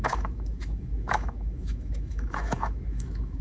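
Paper frog cutouts being handled and pressed onto a paper board: a handful of short, faint crackles and rustles, scattered unevenly.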